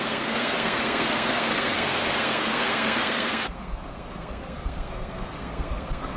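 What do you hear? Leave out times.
Plasser & Theurer RMW 1500 ballast cleaning machine working at close range: a dense, steady mechanical din with a steady hum underneath.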